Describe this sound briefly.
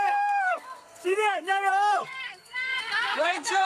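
Spectators yelling long, high-pitched cheers to urge on passing marathon runners, one drawn-out shout after another.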